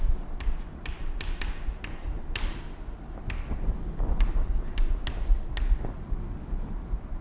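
Chalk writing on a chalkboard: irregular sharp taps as the chalk strikes the board, with short scratchy strokes between them.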